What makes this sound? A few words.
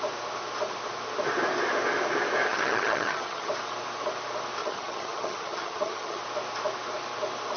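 ticking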